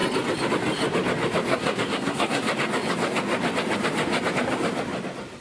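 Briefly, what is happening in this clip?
Model railway train, an LMS Patriot steam locomotive hauling six coaches, running along the layout's track.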